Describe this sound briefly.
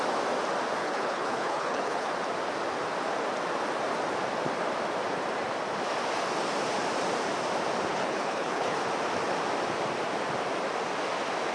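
Ocean surf breaking and washing up a sandy beach, a steady rush of waves with no clear lulls.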